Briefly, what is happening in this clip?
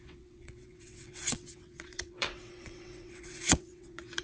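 Pokémon trading cards being handled and moved from the front to the back of a stack one at a time: scattered sharp clicks and snaps of card against card. A faint steady hum runs underneath.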